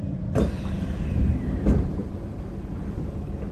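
Doors of a stopped metro train and the platform screen doors opening: a sudden clunk about half a second in, then a falling whine as they slide open, and another knock a second later, over the train's steady hum.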